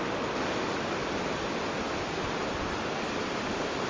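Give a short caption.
Steady wash of ocean surf breaking on rocky shore, mixed with wind.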